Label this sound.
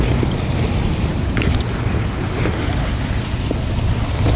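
harness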